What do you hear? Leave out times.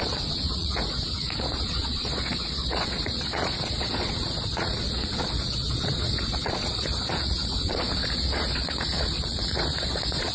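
Steady high-pitched chorus of insects shrilling in the woods.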